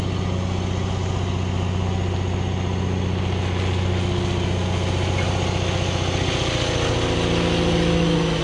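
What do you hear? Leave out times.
Mack semi truck's diesel engine running.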